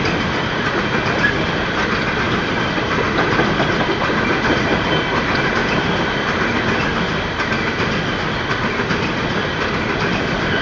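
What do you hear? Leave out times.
Empty steel coal hopper cars of a freight train rolling steadily past, their wheels running over the rails.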